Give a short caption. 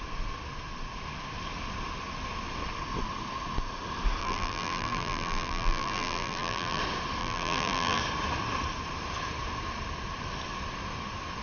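A boat engine running steadily over wind and water noise.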